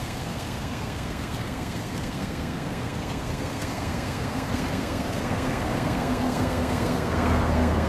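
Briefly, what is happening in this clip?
Jet engine noise of an Airbus A320 on final approach: a steady rushing sound that grows louder as the airliner nears.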